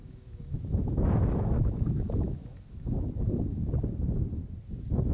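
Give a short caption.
Ducks and geese calling: repeated quacks and honks as a flock works toward the decoys.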